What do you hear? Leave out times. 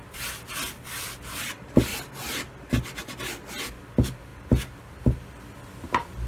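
A rag rubbed in quick repeated strokes over rough pallet boards, wiping white paint on for a weathered-gray finish. Sharp knocks break in a few times.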